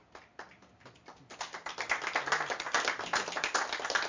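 A group of people applauding: a few scattered claps at first, swelling about one and a half seconds in to steady, dense clapping.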